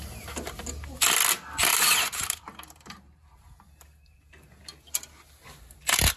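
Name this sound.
impact wrench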